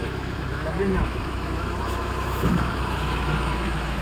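A vehicle engine idling with a steady low hum, and faint voices of people talking over it.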